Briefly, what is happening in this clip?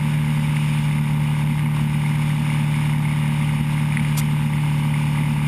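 Motorcycle engine running steadily at cruising speed, one constant low drone with no change in revs.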